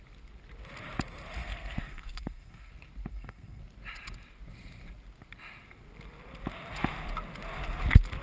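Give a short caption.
Skis carving through deep powder snow, a hissing whoosh that swells and fades with each turn, with low wind buffeting on the camera's microphone.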